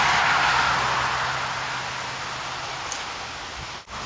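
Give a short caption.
Labrador puppy chewing on a stick and scuffling in the grass.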